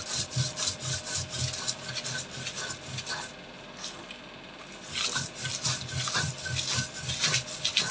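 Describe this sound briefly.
Stone roller rubbing back and forth over a flat grinding stone (shil-nora), grinding fried dried fish, chillies and garlic into a paste. The strokes come rapid and rhythmic, in three spells with short pauses between them.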